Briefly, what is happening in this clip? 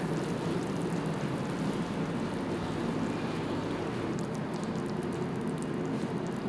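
Syrup sizzling and bubbling as it is ladled over the hot baked baklava in a round metal pan, a steady hiss with a few light clicks.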